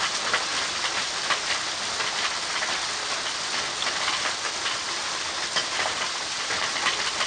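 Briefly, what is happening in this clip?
Hailstorm: hail and rain falling in a steady hiss, with a dense spray of small ticks from stones striking the ground.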